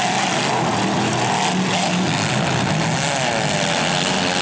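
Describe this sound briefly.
Several demolition derby cars' engines revving hard together, their pitches wavering up and down over a dense, loud, steady wash of noise.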